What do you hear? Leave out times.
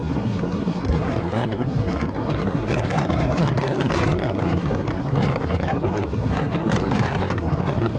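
Passenger train running at speed, heard from an open door or window: a steady rumble of wheels on rails, broken by frequent short clatters, with wind buffeting the microphone.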